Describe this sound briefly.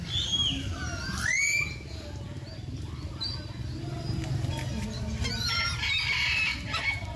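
Birds calling in short rising chirps.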